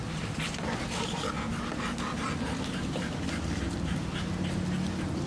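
Two dogs play-wrestling, one rolled on its back under the other: a run of short scuffling and mouthing sounds from the dogs, over a low steady hum.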